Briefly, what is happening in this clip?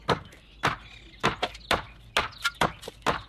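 Hand-forged axe chopping into a wooden board on a wooden sawhorse bench.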